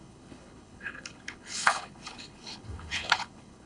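Large page of a picture book being turned by hand: a few short papery rustles and flaps, the sharpest about one and a half seconds in and again about three seconds in, with a soft low bump between them.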